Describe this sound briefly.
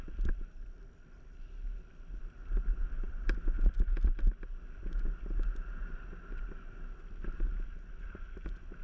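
Mountain bike riding fast down dirt singletrack, with wind buffeting the microphone and frequent clicks and rattles from the bike over the bumps.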